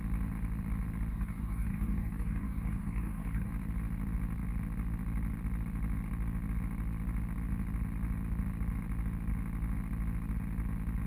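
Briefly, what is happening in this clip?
Off-road vehicle engine running at a steady speed, a constant low drone that hardly changes.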